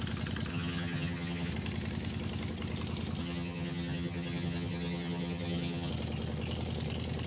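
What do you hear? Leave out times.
1968 Harley-Davidson Shovelhead V-twin engine idling steadily.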